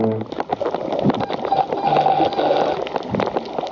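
Spinner dolphins heard underwater: a dense scatter of clicks with a few short buzzing pulsed calls, one right at the start and another about two seconds in.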